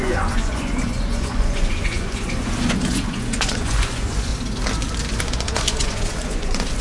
reading poem Pošast ali Metulj? (Mostru o pavea?) by Pier Paolo Pasolini
Ljubljana, Slovenia, 2 July 2015, 18:19